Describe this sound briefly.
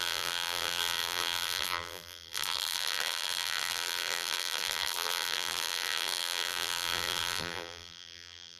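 Hand-crank winch on a hog trap ratcheting rapidly as it is cranked, winding in the cable to lift the trap gate.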